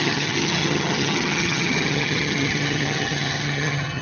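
Small motorcycle engine running as it rides close past, over street traffic. The sound swells over the first two seconds or so and then eases off.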